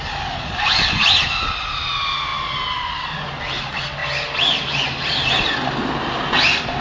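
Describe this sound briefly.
Twin-motor Arrma Felony RC car's brushless electric motors whining, the pitch sweeping up and down again and again as the throttle is worked, with short bursts of tyre scrub on the asphalt as the car is slid through drifts.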